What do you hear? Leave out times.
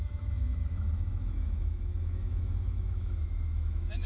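Fire rescue truck (2002 Pierce Lance) driving, its engine and road noise making a steady heavy rumble.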